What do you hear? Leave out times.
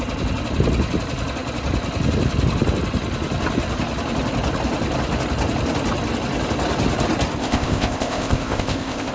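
The engine of a small miniature-railway locomotive running steadily as it moves a wagon along the track, a continuous low rumble with no pauses.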